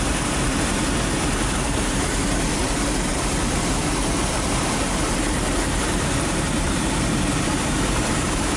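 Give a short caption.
Fournier RF-5 motor glider's Limbach flat-four engine and propeller running steadily, heard from inside the cockpit.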